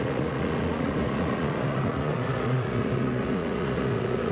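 Engine of a modified off-road 4x4 running at a steady speed while the vehicle, stuck leaning in mud, is being winched out.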